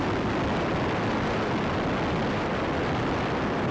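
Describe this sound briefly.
Multiplex Solius RC electric glider's motor and propeller running, heard from the plane's own camera as a steady rushing noise mixed with wind over the microphone.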